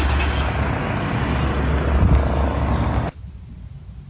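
Steady low rumble of outdoor vehicle traffic, with a single thump a little past two seconds in. After about three seconds it cuts off abruptly to the much quieter background inside a parked car.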